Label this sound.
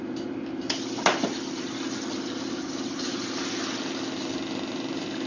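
CO2 injector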